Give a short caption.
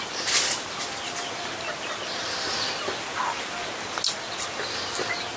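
Chickens clucking in the background.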